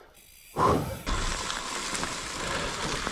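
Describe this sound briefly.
Mountain bike tyres rolling fast down a dry, leaf-covered forest trail, a steady rush of tyre and wind noise with rattling from the bike. The sound dips briefly.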